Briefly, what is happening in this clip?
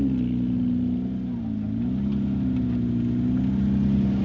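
Sports car engines accelerating one after another, with cuts between them.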